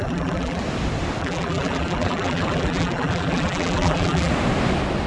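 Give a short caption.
Waves breaking and washing in a surf wave pool.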